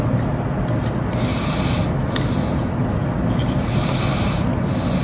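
Grey injection-moulded plastic fuselage halves of a model kit rubbing and clicking against each other and the fingers as they are handled: short scratchy rubs about once a second with a few light clicks, over a low steady hum.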